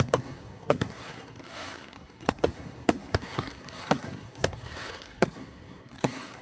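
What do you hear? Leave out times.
Aerial fireworks bursting overhead: dozens of sharp bangs in quick, irregular succession, with crackling between them.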